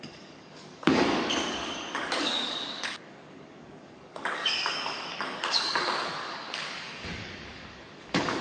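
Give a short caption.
Table tennis rallies: the ball clicking off paddles and bouncing on the table in quick succession, in about six bursts separated by short pauses between points.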